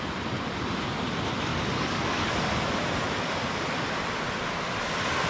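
Sea surf washing onto a sandy beach: a steady rush of noise that swells a little midway.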